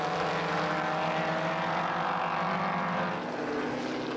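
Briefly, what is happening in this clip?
Engines of a pack of historic single-seater racing cars at full throttle, several engine notes overlapping, their revs climbing and dropping repeatedly as the cars accelerate past.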